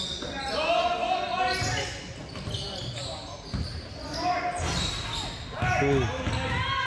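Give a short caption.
Basketball game in a large, echoing gym hall: a basketball bouncing on the wooden court amid the calls and shouts of players and spectators.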